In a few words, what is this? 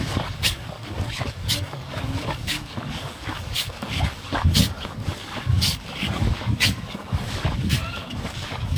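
dog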